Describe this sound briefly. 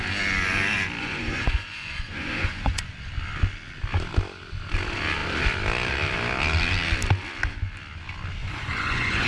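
Motocross dirt bike engine at race pace, heard close from the rider's own bike, revving up and down as the throttle is worked through the corners and straights. There are knocks and clatter from the bike over rough ground.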